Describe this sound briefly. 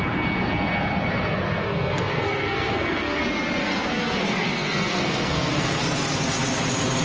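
An airplane passing low overhead.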